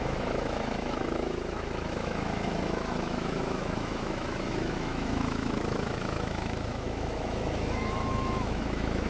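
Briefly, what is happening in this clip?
Eurocopter EC135 police helicopter hovering low.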